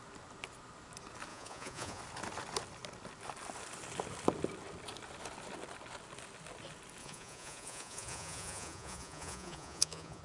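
Pet mice scurrying and rustling in shredded bedding: irregular soft crinkling and small scratchy clicks, with a sharper tap near the end.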